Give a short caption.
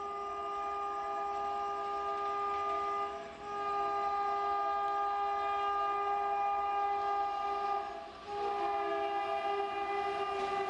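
WAP-4 electric locomotive's horn sounding three long blasts as the express approaches at speed, the pitch dropping as the locomotive passes. The horn fades and gives way to the rush and wheel clatter of the coaches going by at high speed.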